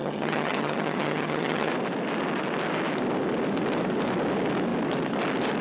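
Steady rush of wind over the microphone on a moving motorcycle, with the motorcycle's engine and road noise beneath it.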